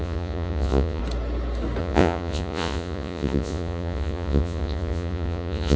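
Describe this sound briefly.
A few light clicks and knocks at irregular intervals over a steady low hum.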